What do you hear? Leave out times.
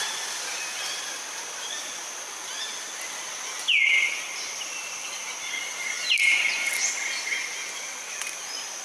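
Outdoor forest ambience: short bird calls over a steady high insect hum. A few faint chirps come early.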